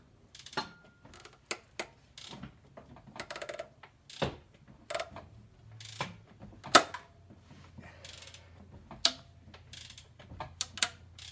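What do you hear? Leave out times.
Irregular clicks and knocks of a ratchet and 18 mm socket turning the crankshaft pulley of a 3.0 L engine by hand, to roll a new stretch belt onto its pulleys.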